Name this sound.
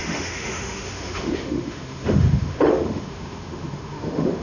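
bus engine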